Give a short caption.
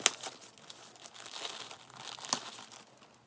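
Crinkling and tearing of white protective wrap as it is pulled off a new tote bag's handles: irregular rustling with sharp crackles and short pauses.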